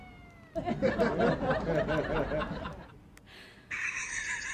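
Domestic cat meowing: a short falling meow, then a long wavering yowl lasting about two seconds. A brighter, hissier sound comes in near the end.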